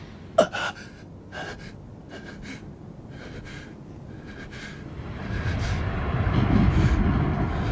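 A person gasping and breathing hard after a sword-sparring bout. A short sharp sound about half a second in is the loudest moment, and a low rumble swells up over the last few seconds.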